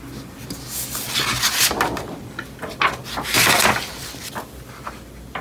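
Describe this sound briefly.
Sheets of paper being moved and swapped on a wooden tabletop.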